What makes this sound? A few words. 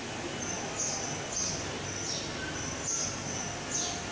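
bird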